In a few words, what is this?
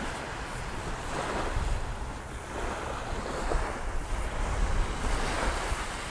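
surf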